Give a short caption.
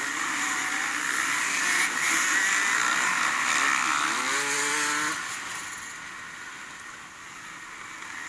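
Racing engine noise from an endurance race.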